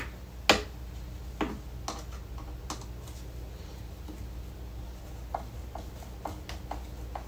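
Light clicks and taps of a screwdriver and a plastic TV stand leg being handled against the back of a flat-screen TV: one sharper knock about half a second in, a few more scattered ones, then a quick run of small clicks near the end.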